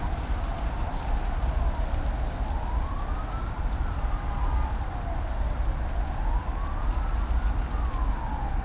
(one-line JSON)
{"title": "Prague, Rohanské nábřeží - rush hour city hum", "date": "2012-10-03 16:40:00", "description": "city hum and sirens heard from within a bamboo bush near the river.\n(SD702, DPA4060)", "latitude": "50.10", "longitude": "14.45", "altitude": "185", "timezone": "Europe/Prague"}